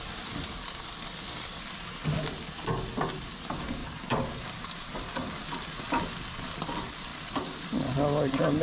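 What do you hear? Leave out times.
Pork chops sizzling on a gas grill, a steady hiss, with scattered clicks of metal tongs against the grates as the chops are turned.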